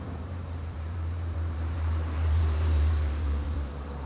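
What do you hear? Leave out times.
Steady road traffic noise with slow swells as vehicles pass.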